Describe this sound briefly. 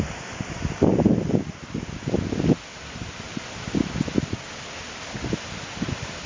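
A steady, even rushing noise.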